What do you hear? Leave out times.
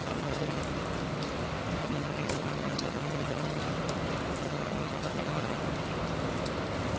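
Steady rainfall.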